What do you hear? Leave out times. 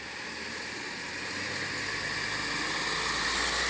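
Concrete mixer truck driving past at close range.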